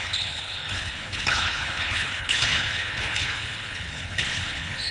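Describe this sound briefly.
Volleyball being struck and bouncing on a wooden sports-hall floor in play.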